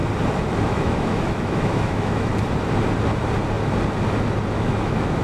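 Steady road and engine noise heard from inside a moving vehicle's cab, an even rushing sound over a constant low drone.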